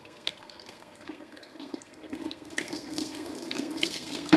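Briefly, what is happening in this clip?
Fluid draining from a pulled-off engine hose into a plastic drain bucket, splashing and trickling, with a few loud splashes or clatters.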